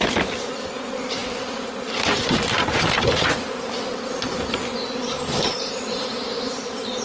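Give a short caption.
Honey bees buzzing in a steady hum, flying in the air after being shaken out of their hive.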